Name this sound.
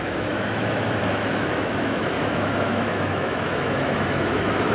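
4WD vehicle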